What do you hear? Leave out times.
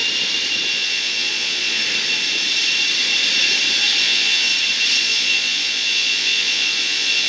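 Boeing RC-135W Rivet Joint's four CFM56 (F108) turbofans whining steadily as the jet taxis.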